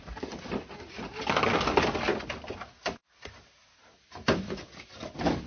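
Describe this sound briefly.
A long green bamboo pole being hauled over the ground.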